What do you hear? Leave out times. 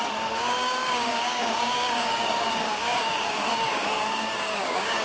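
Greenworks Pro 60-volt 18-inch brushless battery chainsaw running and cutting through a wood stump, its motor pitch wavering slightly under load.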